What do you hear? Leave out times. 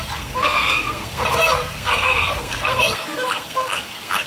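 A flock of American flamingos honking.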